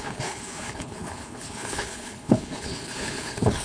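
Low hiss with light rustling of a printed paper sheet being handled by gloved hands, and one sharp click about two and a half seconds in.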